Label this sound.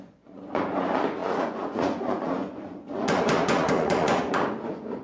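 hammer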